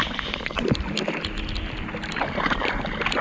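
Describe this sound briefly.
A hooked barramundi thrashing and splashing at the surface beside a small boat.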